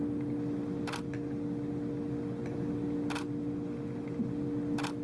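Four short, sharp clicks spaced a second or two apart over a steady low room hum.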